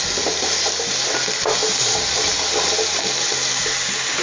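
Diced apples sizzling in melted caramelised sugar in a deep pan, stirred with a wooden spatula: a steady hiss with light scrapes and knocks of the spatula, and one sharper knock about one and a half seconds in.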